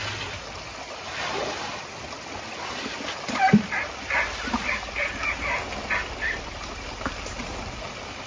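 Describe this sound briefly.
Shallow forest stream trickling as elephants wade and step through it, with a few splashes and sharp cracks.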